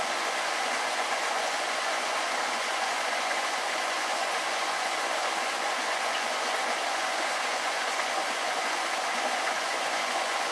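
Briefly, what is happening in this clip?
Small woodland stream running: a steady, even rush of flowing water.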